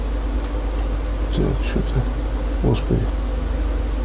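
A steady low electrical buzz, like mains hum, with a few brief faint low sounds about one and a half and three seconds in.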